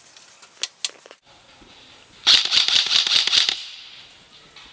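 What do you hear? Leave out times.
Airsoft gun shots.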